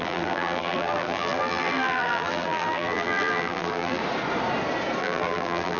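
Mostly speech: a trainer's voice over the public-address loudspeakers above a steady background of audience noise.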